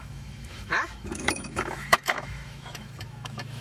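Small hard parts clinking and rattling as car interior trim is handled, with a sharp click about two seconds in, over a steady low hum.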